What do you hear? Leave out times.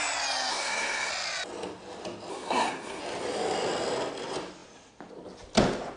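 Cordless drywall screw gun driving 1-inch fine-thread drywall screws through drywall into a light-gauge steel stud.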